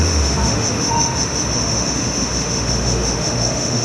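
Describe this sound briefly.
Cricket chirping in a continuous, evenly pulsed high trill.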